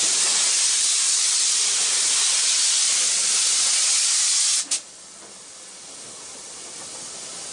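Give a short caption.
JNR Class 8620 steam locomotive No. 8630 pulling away.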